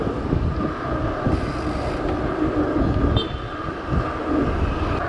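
Wind rushing and buffeting over the microphone of a handlebar-mounted camera on a moving bicycle, a steady rumble throughout.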